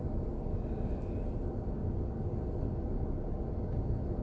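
Steady low rumble and hum inside a car's cabin.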